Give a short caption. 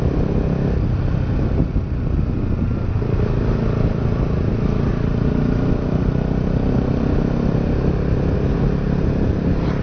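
Yamaha XSR 155's single-cylinder engine running at cruising speed under the rider. Its note steps in pitch a few times along the way.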